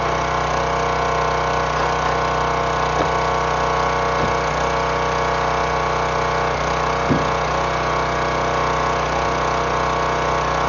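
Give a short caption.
Small gas engine of a hydraulic log splitter running steadily.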